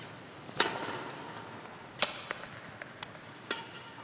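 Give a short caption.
Badminton racket striking shuttlecocks: about eight sharp hits at uneven intervals.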